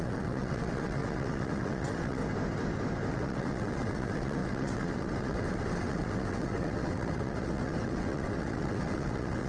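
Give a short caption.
A corrugated-box flexo folder gluer line with an inline palletizer running, giving a steady mechanical clatter with a fast, even rattle. Short hissing bursts come now and then.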